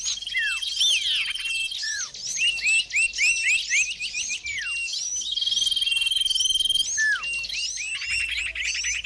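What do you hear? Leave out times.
Recorded songbird calls played as a bird-trapping lure (pikat), the bird the title calls sirpu.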